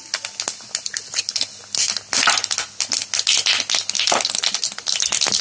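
Cumin seeds and dry red chillies crackling in hot oil in a kadhai as a tempering: a stream of small irregular pops with stretches of sizzling hiss.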